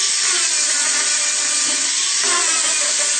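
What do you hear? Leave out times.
Angle grinder grinding and polishing the steel blade of a meat chopper, its whine wavering in pitch as the pressure on the blade changes.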